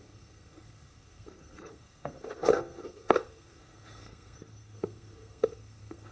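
Small parts being handled by hand during a carburetor reassembly: scattered light clicks and taps, a short clatter of knocks about two to three seconds in, then two single clicks.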